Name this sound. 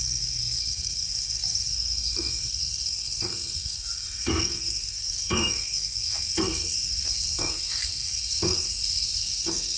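insects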